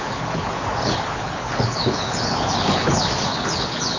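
A small songbird chirping in quick series of short falling notes over a steady outdoor background hiss, the chirps coming thick in the second half. A few sharp knocks come near the middle, the loudest about three seconds in.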